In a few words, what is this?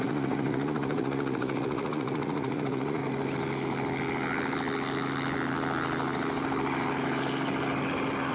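helicopter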